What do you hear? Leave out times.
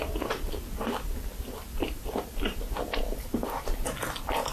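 Close-miked eating of croffles (crisp croissant waffles): repeated crunching bites and chewing.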